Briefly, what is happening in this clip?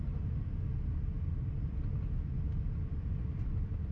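Steady low rumble in the cabin of a British Airways Airbus A350-1000 taxiing, its Rolls-Royce Trent XWB-97 engines at idle, with a faint steady hum running through it.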